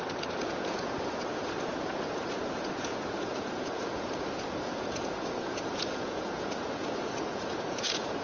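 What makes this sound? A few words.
scissors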